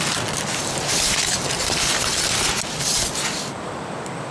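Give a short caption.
Firewood being chopped and broken.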